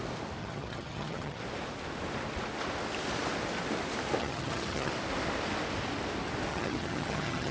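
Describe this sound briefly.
Powerboats running fast through choppy inlet water one after another: outboard engine drone with the hulls pounding and spraying through waves, over wind on the microphone.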